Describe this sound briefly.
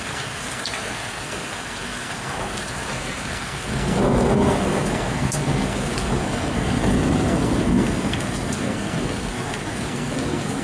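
Steady rain falling.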